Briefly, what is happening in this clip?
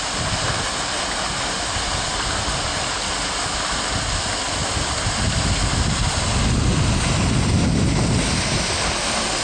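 Steady rushing and splashing of water pouring from the discharge pipe of a 2 HP solar water pump, running at about 260 litres a minute.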